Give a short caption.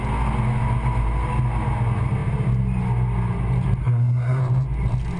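Suzuki Swift Sport's Stage 2-tuned four-cylinder engine pulling hard at track speed, heard from inside the cabin.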